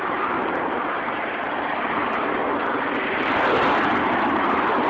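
Steady rush of traffic on a busy highway, slowly growing louder.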